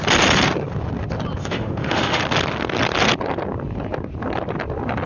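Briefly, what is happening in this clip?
Blustery wind buffeting the phone's microphone.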